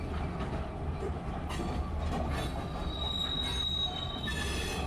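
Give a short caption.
Freight train of tank cars rolling past with a steady low rumble.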